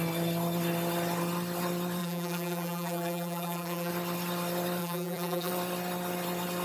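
A multirotor drone's motors and propellers hum steadily at a constant pitch while it hovers.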